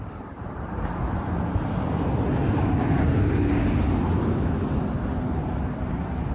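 A vehicle passing by: a low rumble that swells over about three seconds and then slowly fades.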